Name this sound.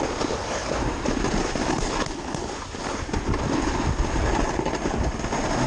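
wind noise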